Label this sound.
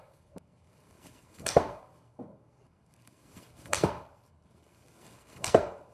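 golf club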